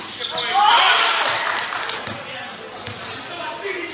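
Basketball game sounds: a ball bouncing on the court, with players and spectators shouting. A loud yell and cheer rises about a second in.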